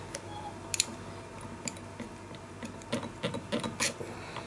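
Irregular light clicks and taps from hands handling fly-tying tools and thread at the vise.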